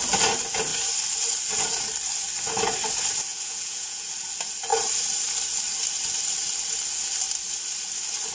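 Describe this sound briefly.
Sliced onions and carrot strips sizzling in hot oil in a Kobach honeycomb-surface fry pan.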